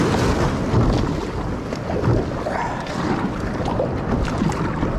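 Small waves breaking and water splashing against a sit-on-top kayak as it is paddled out through the surf, with a loud splash about a second in and another soon after.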